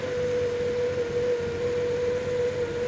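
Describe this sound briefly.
Lamborghini V12 marine engine idling steadily while its carburettors are adjusted, a steady tone running through the engine sound.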